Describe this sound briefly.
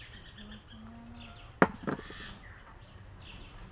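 Small birds chirping with many short, high calls.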